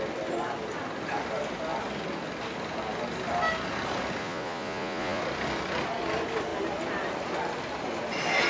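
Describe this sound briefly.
Busy riverside ambience: a steady mix of indistinct voices and motor noise.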